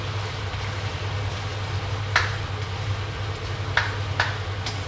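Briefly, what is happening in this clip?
Spatula clinking and tapping against a wok as sauce is stirred.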